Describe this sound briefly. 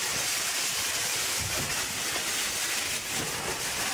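Kittens eating from a foil dish and plastic containers: rustling and crinkling with scattered small clicks and taps.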